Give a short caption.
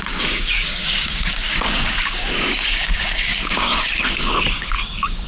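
Fishing from a kayak: scattered light clicks, knocks and small water splashes as a topwater walk-the-dog lure is cast and worked across the surface.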